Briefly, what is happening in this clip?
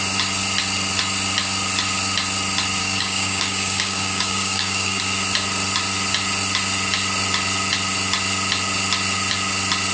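Cow milking machine running: the pulsator ticks regularly over the steady hum of the vacuum pump.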